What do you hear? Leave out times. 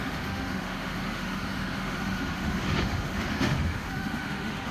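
Garbage truck engine running at a steady speed, with a few sharp knocks scattered through.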